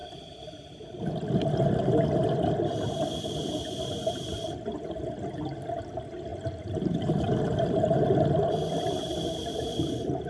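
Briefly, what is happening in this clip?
Scuba regulator breathing underwater: rumbling bursts of exhaled bubbles that swell and fade in a slow rhythm, several breaths in all.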